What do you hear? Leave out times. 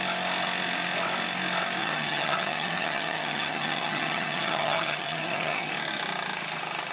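1969 Johnson Seahorse 1.5 hp two-stroke outboard motor running with its propeller churning water in a tank.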